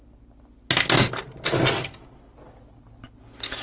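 Handling noise of objects on a workbench: a couple of loud clunks and scrapes about a second in, then a short scraping hiss near the end.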